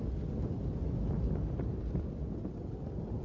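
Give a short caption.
Wind buffeting the microphone in a steady low rumble, with faint crunches of boots on snow.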